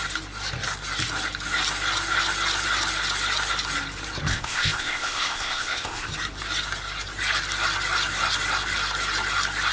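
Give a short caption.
Silicone spatula stirring and scraping a thick egg-yolk, yogurt and sugar mixture around a bowl: a continuous wet rubbing and scraping with an uneven stroke rhythm.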